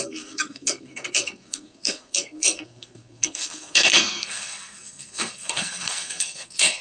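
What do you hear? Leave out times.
Steel pliers clicking and scraping against a steel nut and wire rope clamped in a vise: irregular metallic clicks.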